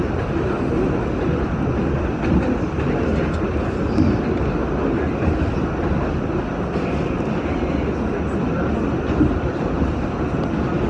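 An R46 subway car running along elevated track, heard from inside the car. A steady rumble of wheels on rail and the car's running gear goes on throughout.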